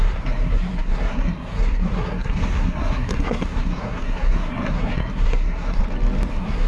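Mountain bike climbing a gravel road: tyres crunching and rattling over the gravel under a steady low rumble, with scattered knocks, a sharper one about three and a half seconds in.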